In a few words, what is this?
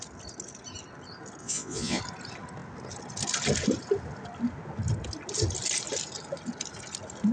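fish splashing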